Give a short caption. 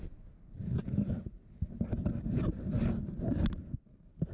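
Rustling and scraping of clothing and a handheld phone being moved close to the microphone, in uneven spells, with a few sharp knocks.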